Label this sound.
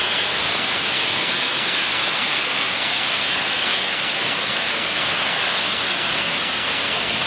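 waterfall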